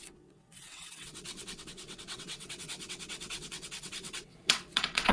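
Sandpaper rubbed by hand over a small wooden lure blank in quick, even strokes, sanding it to shape. Near the end there are a few sharp knocks.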